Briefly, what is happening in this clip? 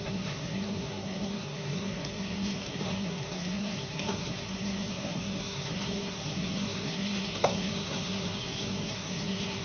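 Chukkakura (sorrel) leaves frying and sizzling with chopped onions and green chillies in a nonstick pan, stirred with a wooden spatula that ticks against the pan now and then.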